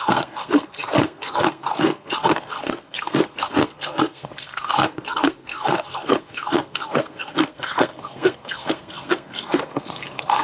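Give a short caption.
Close-miked eating sounds: sharp, rapid crunching and chewing as bites are taken from a brittle, glassy, translucent blue food.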